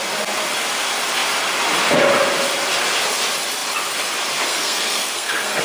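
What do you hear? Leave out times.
A 2-ton hydraulic close-die forging hammer striking hot metal in the die: sharp, loud blows at irregular intervals, often in quick pairs, each leaving a short metallic ring. A steady hiss of shop noise runs underneath.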